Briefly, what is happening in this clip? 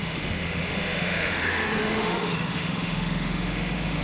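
Road traffic.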